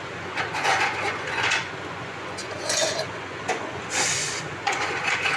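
Biscuits being dropped and shifted by hand into a stainless steel mixer-grinder jar: a few light clicks and rattles about once a second, with a brief rustle a little past three and a half seconds in.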